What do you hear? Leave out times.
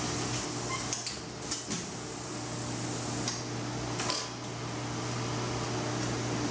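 Cowen 120-frame air-ram honey extractor line running with a steady machine hum.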